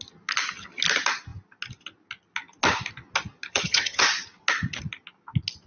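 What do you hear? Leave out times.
Plastic toy packaging being handled and pulled open, a dense run of irregular crinkles, crackles and sharp clicks.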